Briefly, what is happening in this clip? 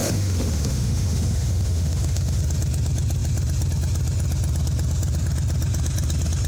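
Harley-Davidson CVO's Twin Cam 45-degree V-twin idling steadily just after it has started.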